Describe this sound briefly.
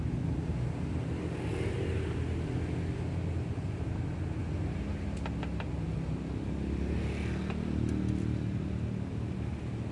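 Steady road traffic, motorcycles and cars running past, as a continuous rumble.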